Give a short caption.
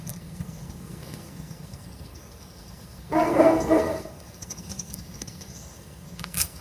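A dog barking.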